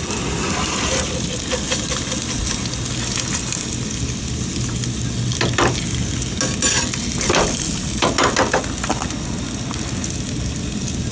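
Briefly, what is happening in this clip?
Meat patties and eggs sizzling in a skillet on a camp stove.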